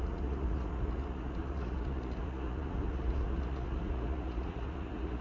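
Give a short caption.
Steady low rumble of road and engine noise inside a car moving at highway speed, as picked up by a dashcam.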